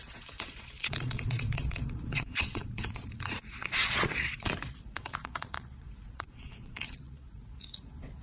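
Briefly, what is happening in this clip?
Plastic wrap and bubble wrap crinkling and rustling as packaged makeup is unwrapped and handled, with many sharp clicks and taps of boxes and compacts.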